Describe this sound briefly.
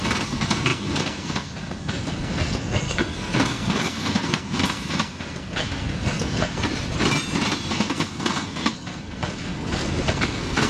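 Freight train of covered hopper cars rolling past, steel wheels clicking and clattering over the rail joints above a steady low rumble.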